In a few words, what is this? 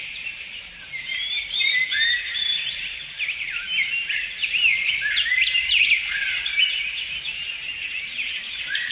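bird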